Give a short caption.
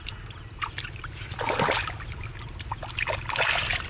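Hands and feet sloshing and splashing in shallow muddy water.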